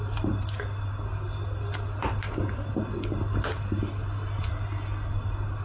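A few faint clicks and light knocks of a wooden spoon against an enamel pot as a simmering meatball soup is stirred and meatballs are scooped up, over a low steady hum.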